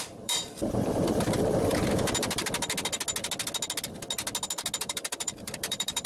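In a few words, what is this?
hammer on anvil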